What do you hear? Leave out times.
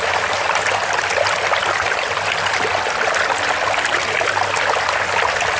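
Water running and trickling steadily, a continuous stream sound without pause.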